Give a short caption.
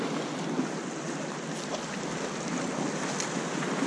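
Small waves washing and lapping against shoreline rocks, with wind buffeting the microphone.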